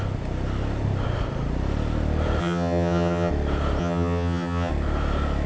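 Motorcycle engine running steadily at low speed while the bike is ridden over a rough off-road track, its note shifting a little in the middle.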